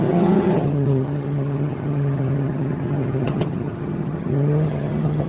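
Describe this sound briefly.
BMW Z4 sDrive30i's turbocharged four-cylinder engine driving along over steady road noise.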